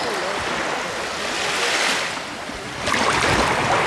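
Shallow seawater lapping and washing around a person sitting in the shallows, a soft rush that swells about two seconds in. From about three seconds in come small splashes and trickles of water.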